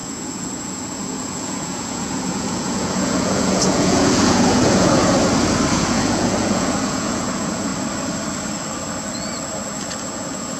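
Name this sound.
engine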